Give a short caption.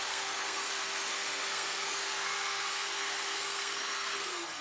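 Corded drill clamped in a drill press stand, switched on at the power with its trigger zip-tied, spinning with no load.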